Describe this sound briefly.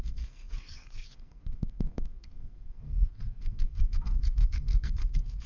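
Metal-tipped tool scraping pressed eyeshadow and glitter out of palette pans: close, rapid scratching in bouts of quick strokes, with short pauses between bouts.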